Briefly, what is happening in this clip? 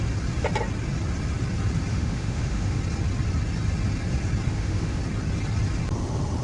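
Steady low hum of laboratory air handling: room ventilation and a running biosafety cabinet fan.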